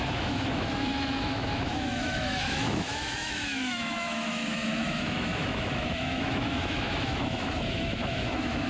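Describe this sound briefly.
FPV racing quadcopter's brushless motors whining under heavy wind rush on the onboard camera's microphone, the whine gliding up and down with throttle.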